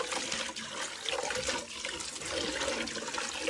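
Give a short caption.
Tap water running into a metal pot and splashing as raw katla fish pieces are rubbed and washed by hand.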